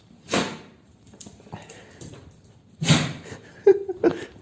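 A dog making short sounds: two brief noisy bursts a couple of seconds apart, then a short pitched yip about three and a half seconds in.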